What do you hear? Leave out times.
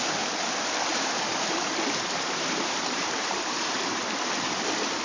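Shallow, fast river water rushing over a stony bed in broken white-water riffles, a steady full rush with no breaks.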